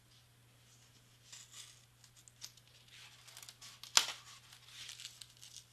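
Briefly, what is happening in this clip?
Hobby knife blade drawn through black cardstock in short, irregular scratchy strokes.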